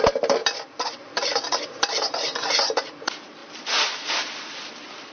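A spatula scrapes and clinks against a pan, stirring freshly toasted salt with Sichuan peppercorns and chili powder. The sound is a run of quick clicks and scrapes, then a longer swishing scrape about three and a half seconds in.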